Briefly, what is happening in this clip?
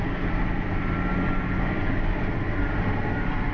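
Massey Ferguson 6499 tractor's six-cylinder diesel engine running steadily, heard from inside the cab, with faint whines drifting slowly in pitch.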